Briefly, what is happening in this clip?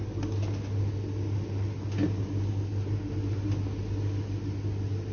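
A steady low hum runs throughout, with a few faint clicks and scrapes of a plastic spatula against an aluminium pot as cooked glutinous rice is stirred.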